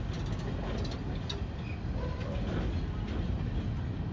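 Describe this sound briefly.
Freight train of covered hopper cars rolling past, a steady rumble of steel wheels on the rails.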